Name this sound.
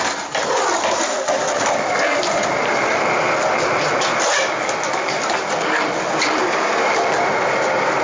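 skateboard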